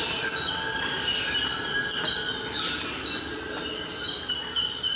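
Rainforest ambience: a steady chorus of crickets and other insects, with a few bird calls that slide down in pitch, slowly fading toward the end.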